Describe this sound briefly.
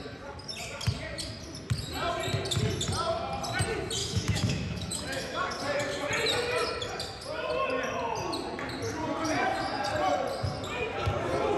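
A basketball being dribbled and bouncing on a sports hall's wooden court, thumping at irregular intervals, with players' voices calling out throughout. The sound echoes in the large hall.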